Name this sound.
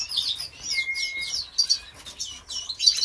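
canary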